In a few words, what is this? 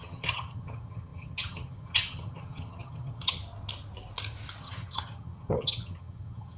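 chewing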